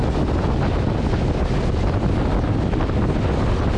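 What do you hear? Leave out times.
Water rushing and splashing off the bow of a Jeanneau Merry Fisher 895 motorboat underway at sea, with heavy wind buffeting the microphone.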